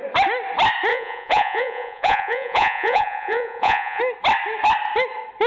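Puppy barking over and over at a plush toy being waved at it: short, high-pitched barks, about two a second.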